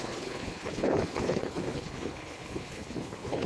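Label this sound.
vehicle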